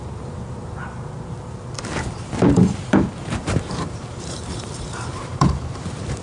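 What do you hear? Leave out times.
Hard plastic PVC pipe caps and pipe knocking against a stone tabletop as they are handled, picked up and set down: a handful of sharp, short knocks.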